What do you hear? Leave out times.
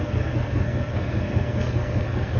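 A 6.6-litre Duramax turbo-diesel V8 idling, heard as a steady low hum from inside the cab.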